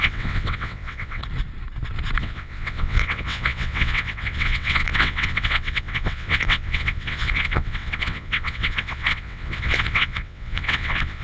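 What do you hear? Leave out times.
Mountain bike descending a rocky dirt trail: a continuous rumble and hiss of tyres over dirt and stones, with frequent sharp knocks and rattles as the bike hits rocks.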